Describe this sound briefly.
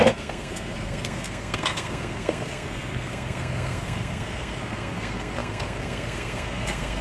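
Steady rumble of street traffic.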